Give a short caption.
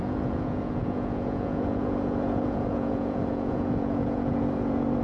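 Aprilia Tuono 660's parallel-twin engine heard from the saddle. It runs steadily.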